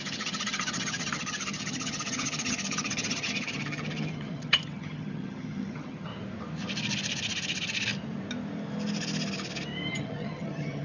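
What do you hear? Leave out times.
Rapid scrubbing and scraping strokes as soil is cleaned off the knobbly trunk and roots of a ficus bonsai stock, in three spells, the longest first.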